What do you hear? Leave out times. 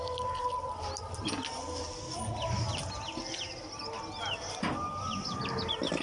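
Chickens clucking, with a rooster crowing, and many short chirps of small birds.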